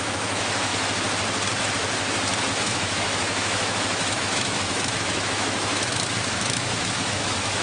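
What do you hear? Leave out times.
ATV engine running steadily as it climbs through a rocky stream, over the loud rush of whitewater.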